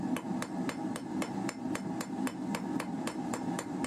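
Hand hammer striking a hot quarter-inch steel bar on the anvil with light, rapid blows, about four a second, the anvil ringing with each hit. These are planishing blows that round the bar's squared corners as it is rotated.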